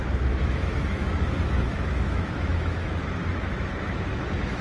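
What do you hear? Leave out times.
Steady rumble of passing road traffic, with low engine noise that swells and fades.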